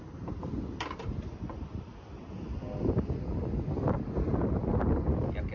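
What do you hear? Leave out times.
Wind rumbling on the microphone, with a few sharp clicks from hand tools working on a trailer-light connector.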